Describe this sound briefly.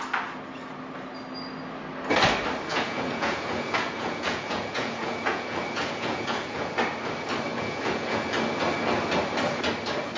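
Metal wire doors of kennel crates clanking and rattling as they are worked open.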